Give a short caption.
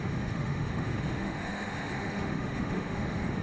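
Electric motor and propeller of a Mini Skywalker model plane running steadily in flight, a constant whine over a rush of air, heard from on board.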